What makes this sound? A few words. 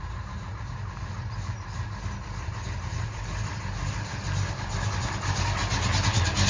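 car engine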